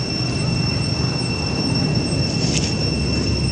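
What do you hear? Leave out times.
Outdoor ambience.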